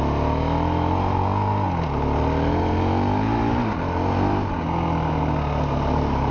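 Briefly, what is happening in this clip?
Enduro dirt bike engine being ridden.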